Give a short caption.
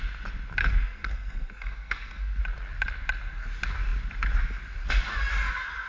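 Ice hockey play: skate blades scraping and carving on rink ice, with repeated sharp clacks of hockey sticks on the ice and puck, over a steady low rumble.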